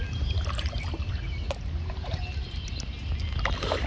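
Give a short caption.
Canoe paddle strokes in calm water, each a short swish and trickle, four or five over the stretch, over a steady low rumble.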